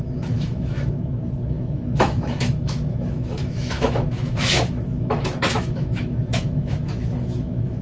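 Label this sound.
knocks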